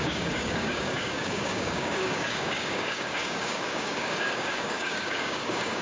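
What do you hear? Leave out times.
Freight wagons (tank cars and covered hoppers) rolling past close by: a steady, loud rumble of steel wheels on the rails with the rhythmic clatter of wheels over the rail joints.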